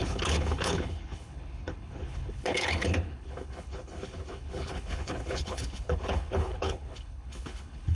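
Ratchet with a 17mm socket undoing a seat belt anchor bolt: short runs of ratchet clicking, with a louder burst of scraping handling noise near the end.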